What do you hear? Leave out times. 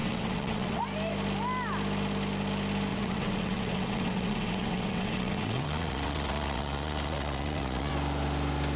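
Riding lawn mower engines running outdoors.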